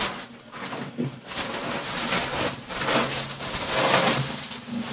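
Clear plastic wrapping crinkling and rustling as it is pulled and bunched off a rolled mattress, loudest about four seconds in.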